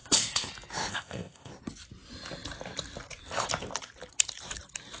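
A small dog eating chunks of raw beef from a stainless steel bowl: irregular chewing and crunching with quick small clicks, and one sharper click just after the start.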